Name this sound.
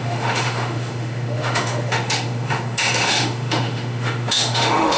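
metal clanking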